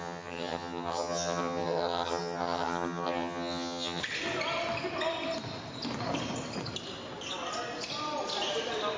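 A basketball being dribbled on a hardwood gym floor, the bounces ringing in a large gym. Players' and onlookers' voices carry underneath.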